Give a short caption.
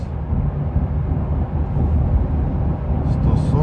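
Steady, low drone of a Toyota Land Cruiser Prado 150's 2.8-litre turbodiesel and its tyres on the road, heard inside the cabin while cruising at highway speed in top gear.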